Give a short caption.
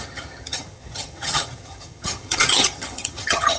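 Light clicks and knocks of a wooden colored pencil being handled and laid down on a tabletop, with faint scratching of pencil on paper between them.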